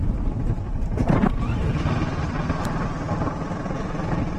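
Kawasaki Versys motorcycle running steadily under way, a continuous low engine and road rumble.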